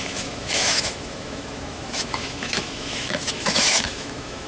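2018-19 Panini Threads basketball trading cards handled by hand, card sliding over card: a soft swish about a second in, then scattered light taps and swishes toward the end.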